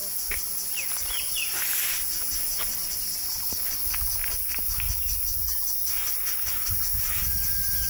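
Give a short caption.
Insects droning steadily at a high pitch.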